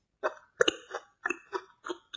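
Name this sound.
chewing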